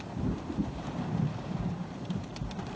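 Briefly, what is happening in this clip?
Heavy rain mixed with small hail pelting a moving car, heard from inside the cabin.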